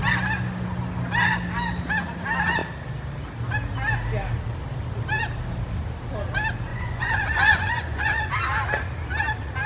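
A flock of geese flying overhead, honking: many short, faint calls coming irregularly and often overlapping.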